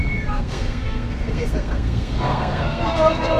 Soundscapes > Urban
250807 102101 PH Travelling in MRT through Manila
Traveling in lRT (light rail transit) through Manila (binaural, please use headset for 3D effects). I made this binaural recording in a new model of train travelling on LRT (light rail transit) through Manila (Philippines), from Libertad station to Monumento station. One can hear passengers chatting, the doors of the train opening and closing, the buzzer when the doors close, voices announcements, and more. At the end of the file, I exit to the train station. Recorded in August 2025 with a Zoom H5studio and Ohrwurm 3D binaural microphones. Fade in/out and high pass filter at 60Hz -6dB/oct applied in Audacity. (If you want to use this sound as a mono audio file, you may have to delete one channel to avoid phase issues).
ambience, announcements, atmosphere, binaural, buzzer, children, doors, field-recording, horn, kids, LRT, Manila, men, noise, noisy, passengers, people, Philippines, platform, police-siren, public-transportation, soundscape, station, train, voices, women